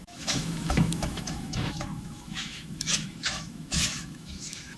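Silicone spatula stirring milk and crushed chocolate in a non-stick pan, making soft, repeated scraping and swishing strokes at an uneven pace.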